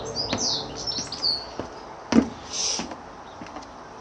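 Feet landing on a plastic aerobic step, a few dull thumps about two seconds apart, the loudest about halfway through, as someone steps up and down. Small birds chirp high and quick in the first second or so.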